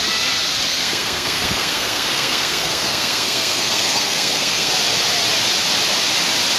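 Several waterfall streams pouring onto rock: a steady, even rush of falling water, with faint crowd voices under it.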